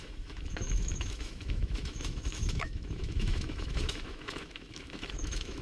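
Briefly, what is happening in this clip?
Mountain bike rattling down a rocky trail: tyres crunching over loose stones while the bike clatters.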